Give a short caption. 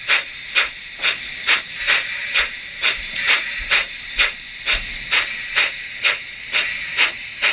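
SoundTraxx Tsunami sound decoder playing steam locomotive sounds through a small speaker in the smokebox of a model D&RGW C-16. It starts as a steady steam hiss.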